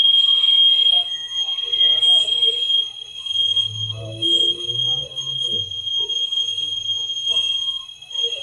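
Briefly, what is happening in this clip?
Building fire alarm sounding continuously.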